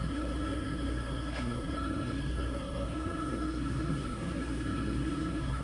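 Bench grinder running unloaded, a steady even hum, while the tool bit is dipped in water to cool. A faint brief tick about one and a half seconds in.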